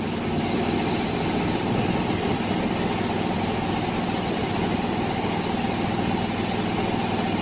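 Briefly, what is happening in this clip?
Air compressor running steadily while a spray gun on the air hose hisses, spraying paint.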